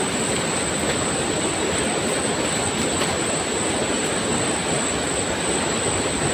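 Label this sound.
wind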